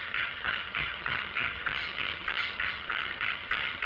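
Quick, even footfalls of a person doing a high-knee run in place, about three steps a second.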